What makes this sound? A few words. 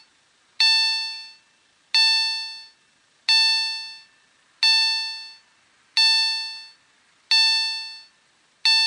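crossing bell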